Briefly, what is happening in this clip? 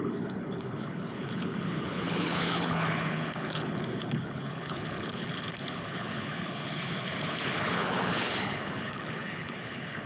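Hand tools, a 10 mm socket ratchet and a screwdriver, working on an accelerator pedal position sensor bracket, giving irregular sharp metallic clicks and taps.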